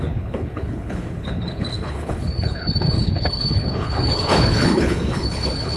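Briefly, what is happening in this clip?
Freight train of covered hopper cars rolling slowly past: a steady rumble of steel wheels on rail with a few knocks and clanks.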